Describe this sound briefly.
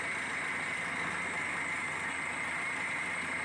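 Truck-mounted borewell drilling rig running under load while drilling: a loud, unbroken machine drone with a steady high whine on top, as compressed air blows rock dust and cuttings up out of the bore.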